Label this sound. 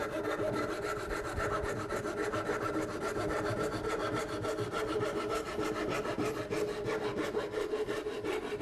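hand saw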